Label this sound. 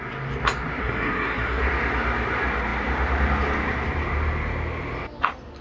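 machine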